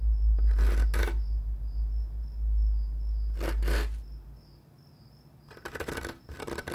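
Crickets chirping in a steady pulse over a low rumble that fades out about halfway through. Three brief clusters of sharp clicks cut across it: a pair about a second in, another pair near four seconds, and a longer clatter near the end.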